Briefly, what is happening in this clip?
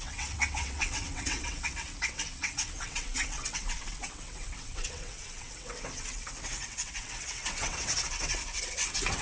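Chihuahua puppies panting, with irregular small clicks and scuffles throughout.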